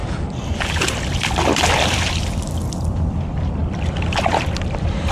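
Hooked smallmouth bass splashing at the water's surface during the fight, in several bursts: the longest about a second in, more near the end. A steady low rumble runs underneath.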